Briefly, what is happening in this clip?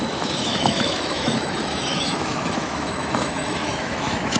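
Shallow stream water running over rocks, a steady rushing, with a few sharp clicks or knocks scattered through it.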